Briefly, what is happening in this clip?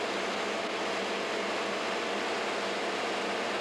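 Diesel engine of a heavy tracked land-clearing machine with a hydraulic boom, running steadily and loudly.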